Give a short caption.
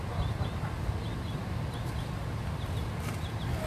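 Masking tape being peeled slowly off painted paper, over steady outdoor background noise, with a bird chirping repeatedly.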